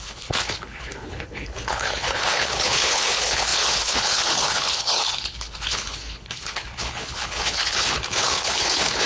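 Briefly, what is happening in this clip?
Tissue paper rustling and crinkling as hands unfold it, in irregular spurts with a couple of short pauses.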